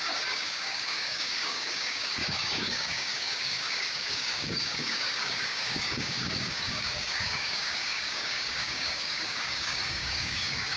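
Heavy rain pouring down steadily, with low gusts of wind buffeting the microphone now and then and a few sharp taps of drops near the end.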